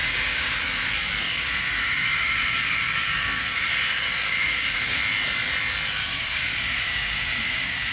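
Electric dog-grooming clipper running steadily with a constant high whine as it is worked through a dog's coat.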